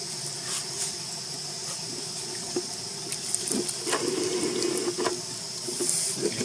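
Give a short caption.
Steady high-pitched drone of insects such as crickets or cicadas.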